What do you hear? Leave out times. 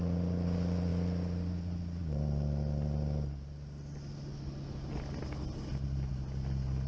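Tractor's diesel engine working hard as it pulls a muck cart along the road. The engine note holds steady within each gear and steps to a new pitch at each of several gear changes.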